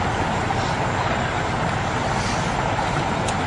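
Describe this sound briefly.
Steady rushing of a shallow stream running over rocks, with scattered faint high ticks.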